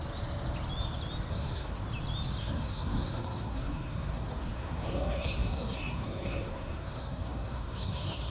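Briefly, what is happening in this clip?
Many birds chirping and calling at once, in quick high calls with a few louder bursts, over a low, steady outdoor rumble.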